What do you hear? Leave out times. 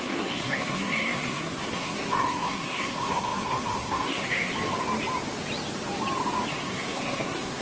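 Birds calling.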